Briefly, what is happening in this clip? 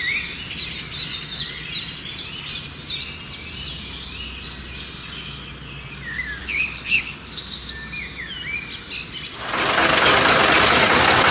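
Birds chirping and trilling in quick repeated calls.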